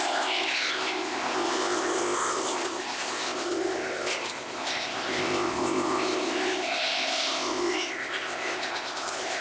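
A field of Super Late Model stock cars racing on a short paved oval, their V8 engines running hard. The engine pitch rises and falls in slow glides as the pack goes down the straights and through the turns.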